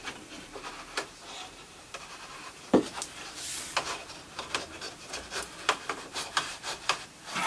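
Handling noises on a wooden pantograph router jig: light rubbing and small wooden clicks, with one sharper knock about two and a half seconds in.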